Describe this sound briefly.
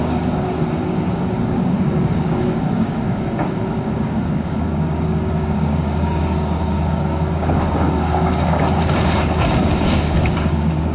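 Crawler excavator's diesel engine running steadily as it works its boom and bucket, loading rock into a tipper truck.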